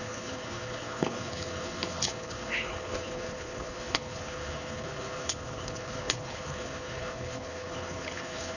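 Small battery-powered fan of a wood gas camp stove running with a steady hum. A handful of short sharp clicks and knocks come as sticks are pushed down into the burning stove.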